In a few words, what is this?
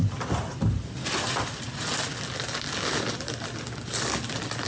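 plastic bag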